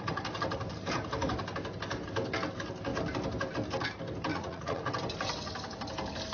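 Gond (edible gum) cutting machine running, its blades chopping lumps of gum fed through the hopper with a loud, rapid, dense clatter.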